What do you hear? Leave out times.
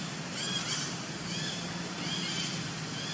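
An animal calling over and over.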